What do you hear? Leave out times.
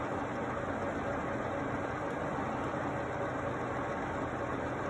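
Hitachi Seiki knee-type milling machine running under power.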